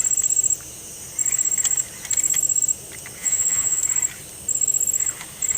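Insect chirping: high, rapid ticking chirps, each well under a second long, repeated very regularly about once a second.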